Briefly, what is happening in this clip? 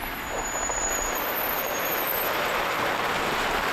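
Road traffic.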